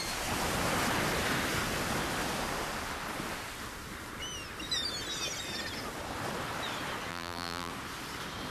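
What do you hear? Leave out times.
Ocean waves breaking and washing on a shore.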